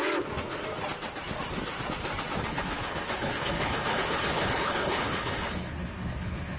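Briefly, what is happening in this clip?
Steam locomotive's chime whistle sounding a chord of several notes: a short blast, a brief toot.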